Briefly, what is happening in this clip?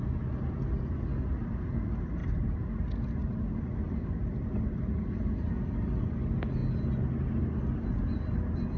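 Steady low road and engine rumble of a car driving at low speed, heard from inside the cabin.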